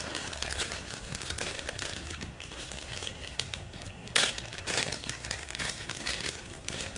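Clear plastic bag crinkling as hands handle it and pull it open, with one sharp, louder crackle about halfway through.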